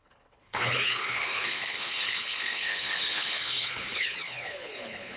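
Electric miter saw (chop saw) starting up about half a second in and cutting through a wooden board, loud and steady for about three seconds. The blade then spins down, its pitch falling away near the end.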